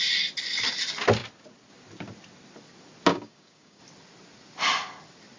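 Paper rustling as a cut-out paper figure is handled for about a second, then two sharp knocks as a toy figure is picked up and set down on a desk, and a short hiss near the end.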